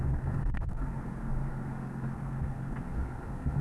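Steady low hum with a deeper rumble under it; the rumble is loudest in the first second.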